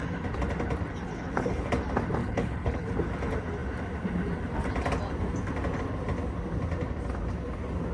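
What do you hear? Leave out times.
Keio 8000 series electric train running at speed, with steady rolling and running noise heard inside the front car. Faint clicks of the wheels over the track come through now and then.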